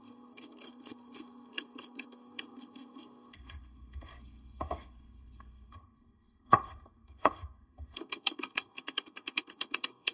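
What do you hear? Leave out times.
A chef's knife chopping vegetables on a wooden cutting board: single cuts through eggplant.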